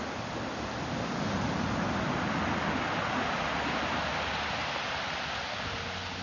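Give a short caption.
Sea waves breaking and washing up over a shingle beach of small pebbles.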